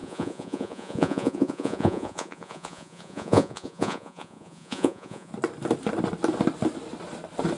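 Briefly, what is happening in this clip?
Small metal cat-food cans knocking and clinking against each other and against a plastic storage bin as they are stacked in, in irregular sharp knocks.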